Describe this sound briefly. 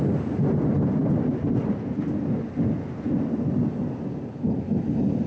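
Thunder.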